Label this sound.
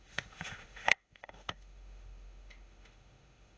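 spanner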